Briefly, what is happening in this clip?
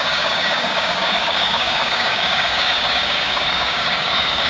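H0-scale model train, a steam locomotive hauling coaches, running on the layout's track: a steady mechanical clatter and rattle of wheels on rails and the locomotive's drive.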